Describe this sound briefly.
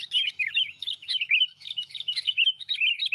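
Sooty-headed bulbuls (kutilang) chattering and calling without a break, many quick overlapping chirps that make a dense, excited lure call for drawing in wild bulbuls. A faint low hum comes and goes underneath.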